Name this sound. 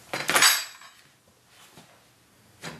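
tire changer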